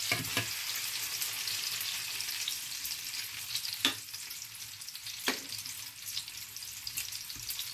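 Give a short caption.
Battered crab sticks frying in shallow oil in a small pan: a steady sizzle, with a few sharp clicks now and then.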